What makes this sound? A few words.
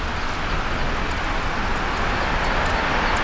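jet engine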